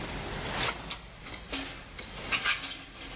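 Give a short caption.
Scattered sharp metal clanks and clinks from a street utility work site.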